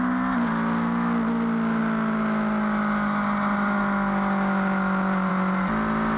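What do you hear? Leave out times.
Motorcycle engine running under way at a steady, high level, its note rising and falling slowly with a few abrupt jumps in pitch.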